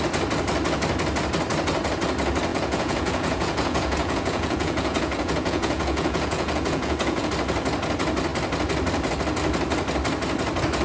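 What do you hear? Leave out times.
CNY E900 computerized embroidery machine stitching a design, its needle going up and down in a fast, even rattle without pause. It is a test run after a repair for a dead machine whose needle would not rise (new power supply, rotary hook and bobbin case), and the machine is working without trouble.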